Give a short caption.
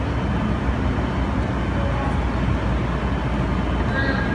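Steady room tone of a hall with a low hum.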